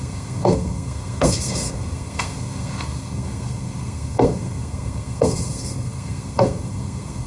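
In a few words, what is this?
tapping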